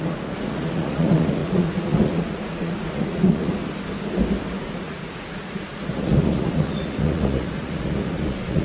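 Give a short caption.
Steady rain hiss.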